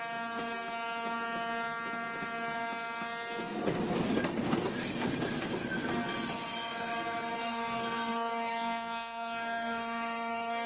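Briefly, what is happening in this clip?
ČKD T 679.1 (M62 "Sergej") diesel locomotive's two-stroke V12 engine running loud and steady as it pulls a passenger train away.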